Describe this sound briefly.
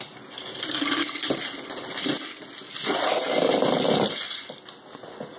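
A puppy's claws clicking and scrabbling on a laminate floor as it pushes a hard plastic ball around, the ball rolling and knocking across the boards in uneven bursts.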